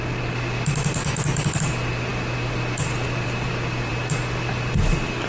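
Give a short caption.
Clicking of computer keys and mouse while scrolling through a drop-down list.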